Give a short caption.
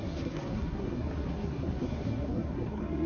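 Steady low rumble inside the cabin of a Boeing 737-800 taxiing slowly, its CFM56 engines at idle.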